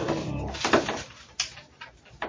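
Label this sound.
rooster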